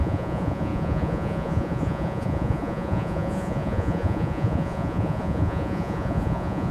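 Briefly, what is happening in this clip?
Boeing 737-700's CFM56-7B turbofan engines running at climb power, heard inside the cabin by the wing: a steady rumble with several steady whining tones.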